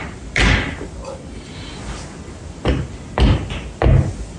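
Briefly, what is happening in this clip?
Paintbrush dabbing thick oil paint onto a stretched canvas.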